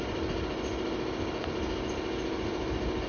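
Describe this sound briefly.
Steady mechanical hum of a running machine.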